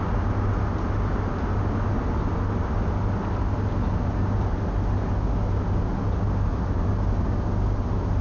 Soundscapes > Urban
Late night ambience in Parkheid, Glasgow.